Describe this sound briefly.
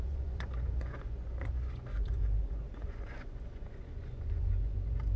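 Screwdriver and hand work on a motorcycle chain guard as it is fitted back on: scattered small clicks, taps and scrapes of metal and plastic.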